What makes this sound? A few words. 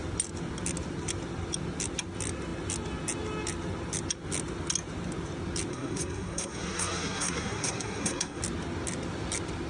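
ratchet wrench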